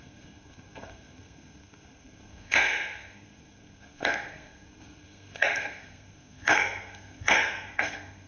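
Kitchen knife chopping brown mushrooms on a wooden cutting board: six sharp, separate knocks of the blade hitting the board, starting about two and a half seconds in and coming faster toward the end.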